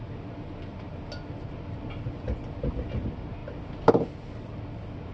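Light metal clicks and clinks from an antique Westinghouse table fan's motor housing and small tools being handled, then one louder metallic clank about three and a half seconds in that rings briefly.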